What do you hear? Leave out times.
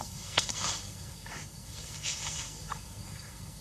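Forest ambience: insects trilling steadily, over a steady low rumble, with a handful of short crackles and rustles of dry leaves.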